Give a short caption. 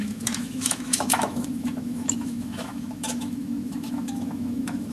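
Small irregular clicks and rattles of an HID xenon bulb and its wiring being handled and worked into a headlight housing, over a steady low hum.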